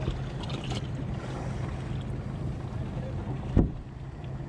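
Steady low motor hum with wind on the microphone, and one sharp thump a little under four seconds in.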